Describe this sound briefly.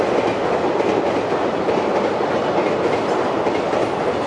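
JR Freight container train passing at speed, its wagons' wheels running over the rails in a steady, loud clatter.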